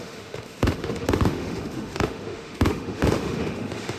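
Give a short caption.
Many New Year's Eve fireworks going off at once: a continuous run of overlapping bangs and crackling.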